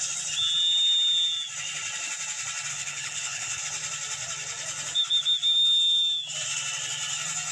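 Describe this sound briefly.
Bullock-driven wooden kharas flour mill squealing as it turns.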